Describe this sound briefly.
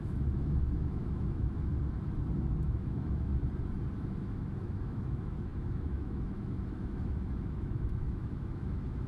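Steady low rumble of a car driving at highway speed, heard from inside the cabin: tyre and road noise with the engine running underneath.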